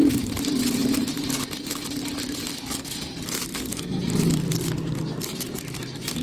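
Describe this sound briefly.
Clear cellophane bag crinkling and rustling as it is gathered and handled around a glass candle jar.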